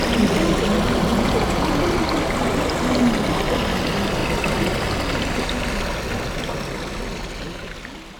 pond, Taizoin, zen garden, Kyoto - small bridge, golden fishes
blowing bubbles ... want to swallow swinging colorful microphones
Kyoto Prefecture, Japan, 4 November 2014